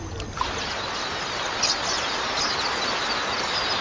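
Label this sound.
bird flock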